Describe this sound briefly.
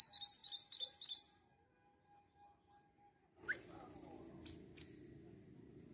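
Minivet (mantenan) calling.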